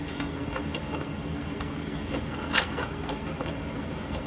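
Small, faint clicks and taps of a grille piece being handled and pressed onto a steel Tonka toy pickup cab, with one sharper click a little past the middle.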